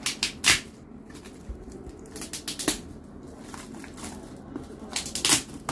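Shiny metallic gift wrap crinkling in short, irregular crackles as a wrapped box is lifted and turned in the hands.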